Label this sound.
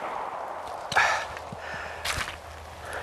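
pistol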